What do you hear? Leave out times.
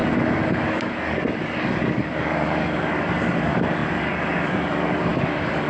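Cessna Citation CJ3's twin Williams FJ44 turbofans heard from a distance as the jet rolls out on the runway after touchdown: a steady jet rumble carrying a few faint steady whine tones. A few soft thumps and one sharp click sit on top of it.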